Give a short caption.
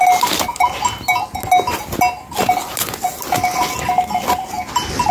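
Bells on a grazing flock of sheep clanking irregularly on two or three fixed notes, mixed with scattered sharp clicks.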